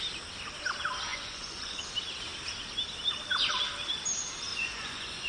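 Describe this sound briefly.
Birds chirping over a steady outdoor hiss.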